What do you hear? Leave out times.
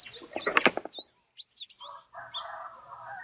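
Small songbirds at a fruit feeder.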